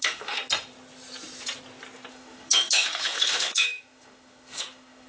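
Kitchen clatter of metal utensils and dishes: two sharp clinks, then about a second of dense rattling. A steady low hum cuts off just after the rattling, followed by one more knock.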